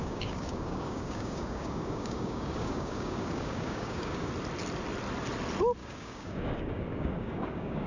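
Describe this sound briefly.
Ocean surf washing and breaking steadily, with wind on the microphone.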